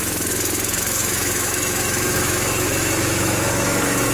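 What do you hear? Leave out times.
Small gas engine of a walk-behind lawn machine, a power rake or mower, running steadily as it is pushed across the lawn, its pitch shifting slightly now and then with the load.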